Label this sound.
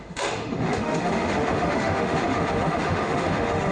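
diesel engine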